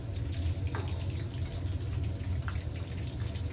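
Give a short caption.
A gas wok burner running steadily under a carbon-steel wok of hot oil, with the oil sizzling and bubbling as vegetables fry in it. A metal ladle knocks against the wok several times.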